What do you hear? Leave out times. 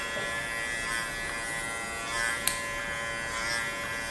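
Electric dog grooming clipper with a guard comb running steadily as it trims the fur on a small dog's head: a faint, even motor buzz. One short click comes late on.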